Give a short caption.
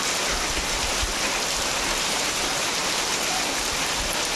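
Heavy tropical rain pouring steadily onto grass and puddled ground, an even dense hiss.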